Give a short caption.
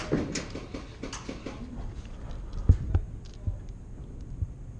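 Airsoft gunfire.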